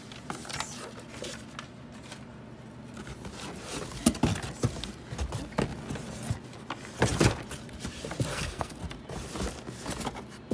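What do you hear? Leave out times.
Handling noise of paper and cardboard: a packing slip and a boxed product rustling, scraping and knocking inside a cardboard shipping box.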